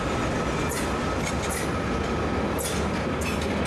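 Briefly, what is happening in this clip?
A pair of Class 68 diesel locomotives passing with their engines droning steadily, with a thin steady whine above.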